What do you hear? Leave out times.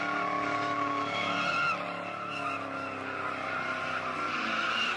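A car sliding with its rear tyres spinning, engine held at high revs and tyres squealing without a break.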